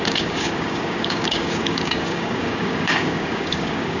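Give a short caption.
A metal multi-tool being handled.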